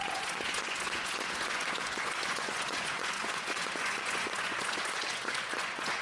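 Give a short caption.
Audience applauding: a few scattered claps.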